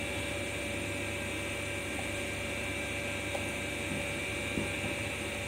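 A steady hum with a faint, thin high whine, and a few soft knocks as a wooden ladle stirs thick karhi in a clay pot.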